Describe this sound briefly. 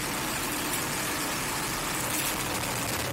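CFMOTO 450SR S parallel-twin sport bike under way at around 100 to 120 km/h, its engine and the rush of air heard from the rider's seat.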